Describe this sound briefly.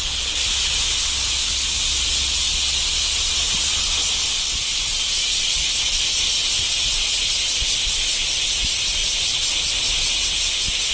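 A dense chorus of summer insects keeps up a steady, high, fluttering buzz.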